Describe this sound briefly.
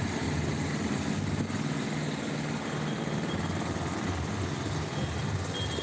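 A heavy engine running steadily with a low, even rumble under loud broad noise.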